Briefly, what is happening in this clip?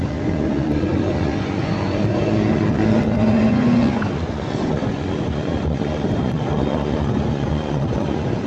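Motorcycle engine running under way, carrying a rider and passenger up a winding hill road.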